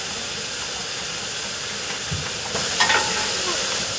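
Steam hissing steadily from a standing Great Northern Railway N2 class 0-6-2T tank locomotive. The hiss grows louder about three seconds in, with a short sharp knock.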